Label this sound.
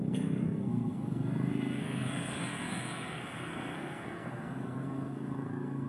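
road traffic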